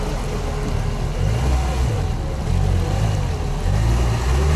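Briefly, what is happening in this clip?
Chevrolet Niva's engine revving up and down as the SUV drives through a shallow stream and climbs a muddy bank, with water and mud churning under the tyres.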